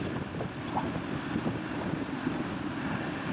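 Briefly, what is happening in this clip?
Caterpillar 535D log skidder's diesel engine running steadily as the machine drives along a paved road, with wind buffeting the microphone.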